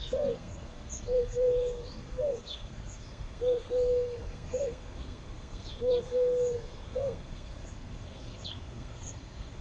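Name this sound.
birds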